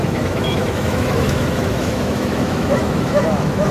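Outdoor street ambience: a steady hum of traffic with faint voices of people talking.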